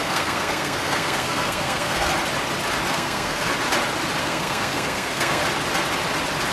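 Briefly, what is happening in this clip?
Steady rain falling, with scattered individual drops ticking on nearby surfaces.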